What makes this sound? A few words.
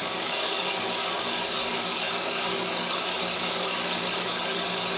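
band saw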